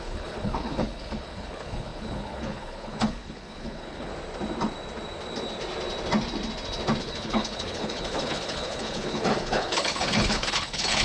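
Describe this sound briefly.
RMC single-rail roller coaster train rolling out of the station with scattered clunks.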